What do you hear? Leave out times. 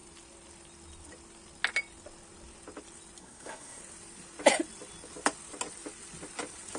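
Mutton curry sizzling in a nonstick kadai while a steel spatula stirs it, with sharp clicks of the spatula against the pan now and then.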